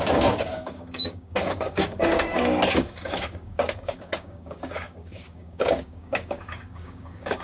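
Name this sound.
sewing machine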